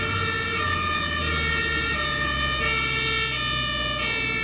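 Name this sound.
siren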